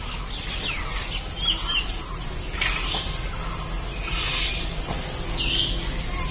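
Birds chirping in short, scattered calls over a steady high-pitched hiss and a low outdoor rumble.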